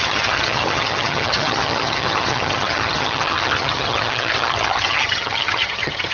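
A large piece of marinated fish deep-frying in very hot oil in a big iron karahi: a steady sizzle and crackle of bubbling oil.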